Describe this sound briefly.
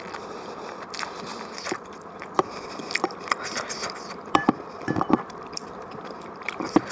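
Close-miked chewing and mouth sounds of someone eating, with scattered sharp clicks over a steady hiss.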